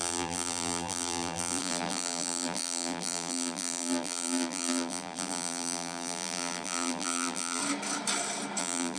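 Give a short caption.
A turning gouge cutting into a large spinning wooden blank on a Burt wood lathe. It makes a continuous, rough, rasping cutting noise, peppered with irregular ticks as the shavings fly off.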